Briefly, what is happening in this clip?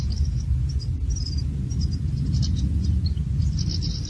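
Goldfinches twittering faintly in scattered clusters of short, high-pitched chirps, over a steady low rumble.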